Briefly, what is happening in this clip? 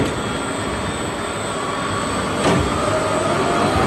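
Automatic paper drum winding machine running: a steady mechanical noise broken by several sharp clacks.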